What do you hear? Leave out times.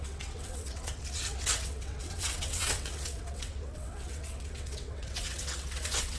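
Foil trading-card pack wrappers of 2020 Panini Mosaic football cards being torn open and crinkled by hand, in irregular sharp crackles, over a steady low hum.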